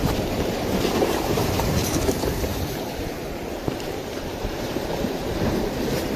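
Wind blowing on the microphone over choppy sea waves washing against rocks: a steady low noise with no distinct events.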